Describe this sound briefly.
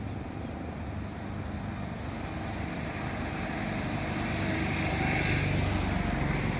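Road traffic: a steady background of vehicle noise.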